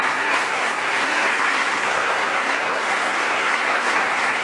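Applause from many people clapping, steady and sustained.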